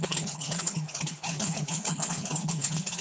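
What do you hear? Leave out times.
Turbocharged small-block V8 on E85, fed by a CSU blow-through carburetor, idling steadily while warming up after a cold start with no choke or extra cold-start fuel. The engine is still well below operating temperature.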